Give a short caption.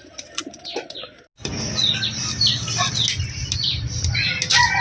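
Small birds chirping, with scattered sharp clicks and knocks.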